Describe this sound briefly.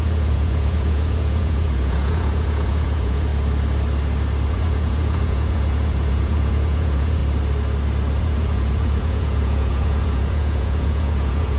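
Cessna 172's piston engine and propeller running at low taxi power, heard inside the cabin as a steady low drone.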